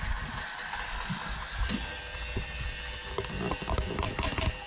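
iRobot Roomba j7 robot vacuum starting a cleaning run: its motors hum steadily with a high whine. A quick run of sharp clicks and knocks comes about three and a half to four and a half seconds in.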